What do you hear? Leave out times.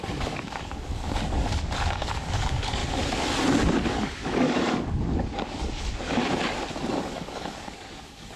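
Snowboard sliding and carving over hard-packed snow, a continuous scraping hiss that swells and eases with each turn, with wind buffeting a mouth-mounted GoPro. A couple of sharp knocks.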